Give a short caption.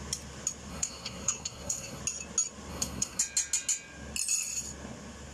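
Metal spoon clinking against a ceramic bowl and a stainless steel pot as chopped onion and garlic are scraped into the pot.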